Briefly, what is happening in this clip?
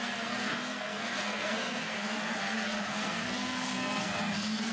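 A pack of 6x6 amphibious ATVs racing on dirt, several small engines running at once with overlapping pitches that waver up and down.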